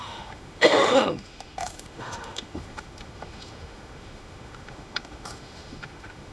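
A person's short, loud cough-like grunt about half a second in, falling in pitch. Around it come scattered light metallic clicks of pliers on a lure's hooks as a musky is unhooked in the landing net.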